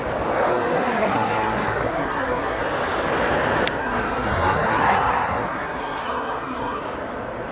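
Boeing 747-400 freighter's four turbofan engines on landing, a steady jet roar that swells about halfway through and eases off near the end as the airliner reaches the runway.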